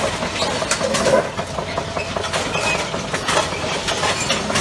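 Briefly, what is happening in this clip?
Railway worksite train at work: steady loud machinery running, with frequent irregular metal clanks and knocks throughout.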